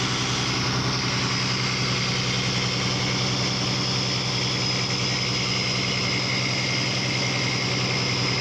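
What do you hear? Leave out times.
Fishing boat's engine running steadily at an unchanging speed, one even drone throughout.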